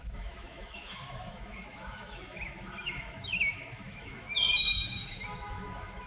A short bird sounds clip
A short clip of bird sounds recorded outside of Philadelphia in May 2020.
spring, birds, birdsong, field-recording, nature, bird